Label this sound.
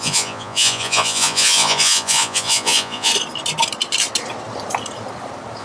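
copper tubing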